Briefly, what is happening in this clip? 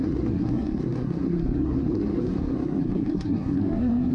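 Crossfire 250 dirt bike engine working over rough, rutted ground, its revs rising and falling several times between steadier running as the throttle is worked.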